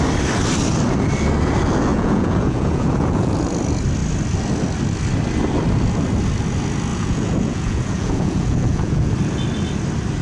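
Motorcycle riding at road speed, heard from on board: steady low engine noise mixed with wind rushing over the microphone.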